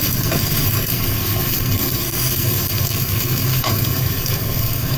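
Rice vermicelli and vegetables sizzling in a nonstick wok with a little chicken broth while a nylon spatula stirs and scrapes through them. One sharp click of the spatula against the pan comes a little under four seconds in.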